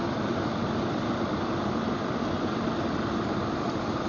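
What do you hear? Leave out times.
Motorised wooden fishing boat's engine running steadily as it crosses the surf, over the wash of breaking waves.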